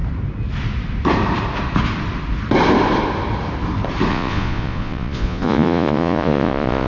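Tennis ball struck by rackets and bouncing on a clay court during a rally: a string of sharp hits, the loudest about two and a half and five and a half seconds in, each followed by a ringing echo off the covered hall.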